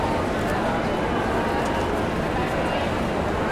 Sound of the machines that check the tickets, the international train to Düsseldorf is announced, walk to the platform, the train arrives. Test how the sound changed after seven years and a new station hall.
Recorded with DR-44WL.